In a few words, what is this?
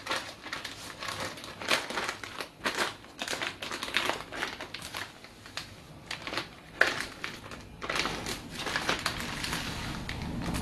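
plastic bag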